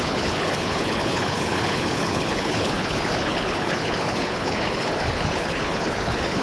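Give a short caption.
Steady rush of a shallow river flowing over rocks.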